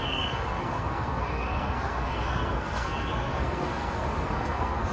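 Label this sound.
squirrel monkey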